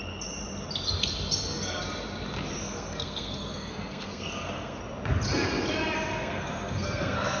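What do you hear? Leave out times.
Basketball being dribbled on a hardwood gym floor, repeated bounces echoing in the large hall, with a few sneaker squeaks and indistinct players' voices.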